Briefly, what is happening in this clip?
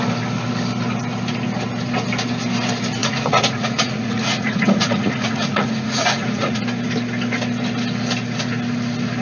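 A baby hamster moving about its cage beside a plastic exercise wheel: scattered light clicks and taps at irregular moments.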